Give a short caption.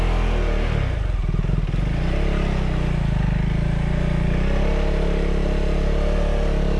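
KTM 390 Adventure's single-cylinder engine running at low road speed.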